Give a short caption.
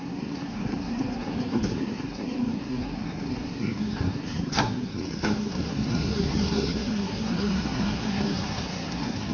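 Volvo FE side-loader garbage truck's diesel engine running, with rising hydraulic whines as the automated arm lifts and tips a wheelie bin, and sharp clunks from the arm and bin.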